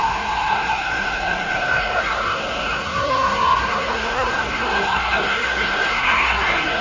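Stepper motors of a StackShot 3X motion-control pan/tilt rig driving the camera through a programmed move: a faint whine of several tones that fall slowly in pitch together as the motors slow.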